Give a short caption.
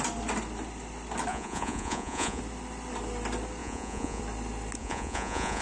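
Caterpillar backhoe loader's diesel engine running steadily as the rear bucket digs rocky soil, with frequent sharp clanks and knocks.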